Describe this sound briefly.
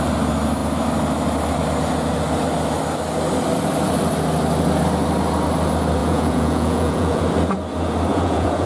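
Heavy diesel trucks, among them a FAW JH6 tractor unit, driving past on a highway: engines running with a steady low hum and tyre noise on the asphalt, with vehicle horn toots.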